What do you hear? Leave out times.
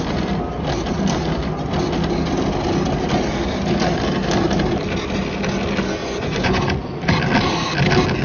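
Ioline twill cutter cutting twill fabric: a fast, fine mechanical rattle from the cutting head over a low motor hum, steady except for three short lulls.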